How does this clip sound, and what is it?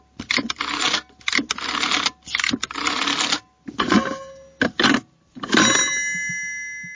old phone
telephone, scheibe, old, hang-up, ring, appliance, dial, telefon, technica